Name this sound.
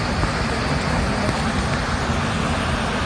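wind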